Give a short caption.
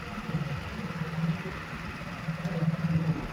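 A motor vehicle's engine running, its low hum rising and falling unevenly.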